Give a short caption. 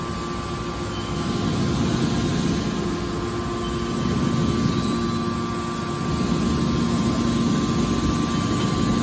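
Hydraulic scrap metal baler running as its rams open the chamber and push out a compressed bale.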